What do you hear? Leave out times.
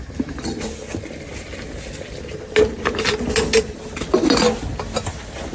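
Enamel coffee pot being handled on a steel wood-stove top, its lid and body clinking against metal.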